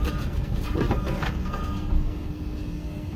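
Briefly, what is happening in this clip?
Hyundai HX220AL excavator's diesel engine running under load with a steady hydraulic whine.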